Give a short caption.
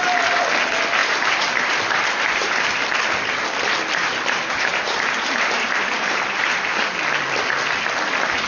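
Audience applauding steadily and without a break for the whole stretch.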